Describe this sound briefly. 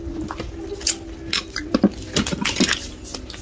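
Scattered sharp snips and cracks of red snow crab shell being cut with kitchen scissors and broken apart, with chewing between them.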